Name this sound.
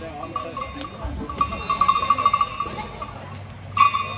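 shoe squeak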